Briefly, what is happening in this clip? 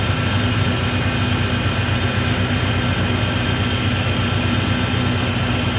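A steady machine hum with a few thin, constant high whining tones over it, never changing in level.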